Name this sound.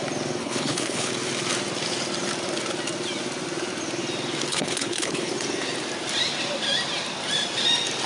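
ambience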